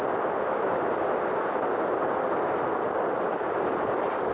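Jet engine noise from low-flying military fighter jets, a steady rushing sound with no sharp cracks or peaks.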